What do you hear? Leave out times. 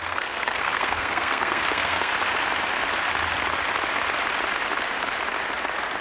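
Audience applauding.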